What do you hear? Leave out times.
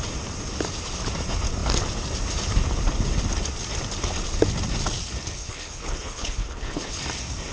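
Mountain bike descending a muddy singletrack at race speed: tyres rumbling over the dirt and the bike rattling, with a few sharp clicks and knocks from the drivetrain and frame over the bumps.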